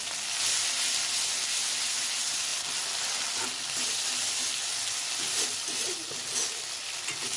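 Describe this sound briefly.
Chopped onion frying in hot oil in a metal kadai, sizzling steadily while a metal spatula stirs and scrapes it.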